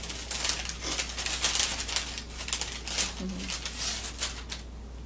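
Thin paper bakery bag crinkling and rustling as it is handled and opened, stopping shortly before the end.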